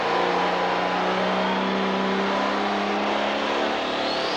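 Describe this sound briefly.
Turbocharged diesel engine of a super stock pulling tractor running at full power as it launches and pulls the sled.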